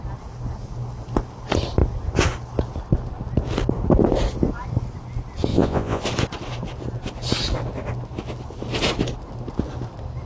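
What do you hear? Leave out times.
Blue jay giving short, harsh scolding calls mixed with sharp clicks, mobbing a cat near what is likely its nest.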